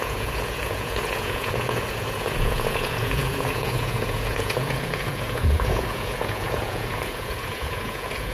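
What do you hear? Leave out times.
Beef wet fry in its sauce simmering in a stainless steel pot: a steady bubbling and sizzling with fine crackles.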